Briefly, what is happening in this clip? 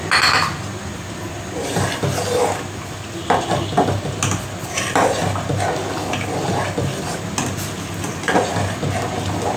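Metal spoon stirring soup in a steel pot, clinking now and then against the pot's side.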